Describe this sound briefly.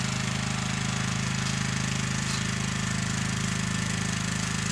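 Riding lawn mower's engine running steadily as the mower drives along, its pitch and level holding even throughout.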